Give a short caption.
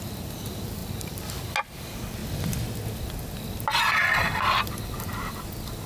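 A wooden spoon scooping salmon roe out of an aluminium tin and spooning it onto rice in a pot: repeated short, wet scraping scoops with a few sharp clicks of the spoon against the tin. A steady low rumble runs underneath.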